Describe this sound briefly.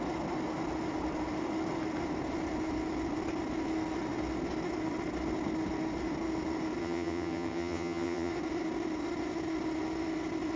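Steam released from live-steam 2-6-0 locomotive No. 573.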